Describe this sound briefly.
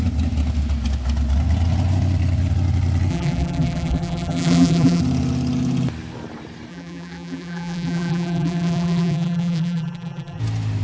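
Sand drag vehicles' engines. A paddle-tired sand rail's engine runs loud.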